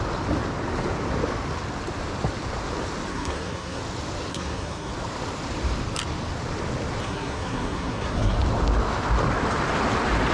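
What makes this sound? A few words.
ocean waves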